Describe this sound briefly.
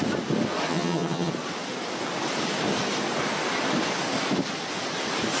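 Tropical-storm wind blowing hard and buffeting the microphone, a continuous rush of noise that surges in gusts.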